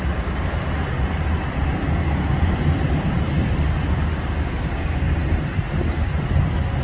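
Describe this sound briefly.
Learjet 60XR's Pratt & Whitney Canada PW305A turbofan engines running with a steady low rumble and a faint thin whine above it.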